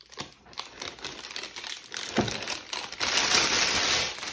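Clear plastic packaging bags crinkling and rustling as they are pulled off and away from a liquid-cooler radiator. There is a knock about two and a half seconds in, then a louder stretch of crinkling.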